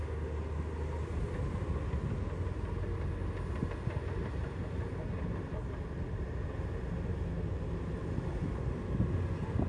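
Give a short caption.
Shantui DH17B2 crawler bulldozer at work: its diesel engine runs steadily under load while the steel tracks clatter.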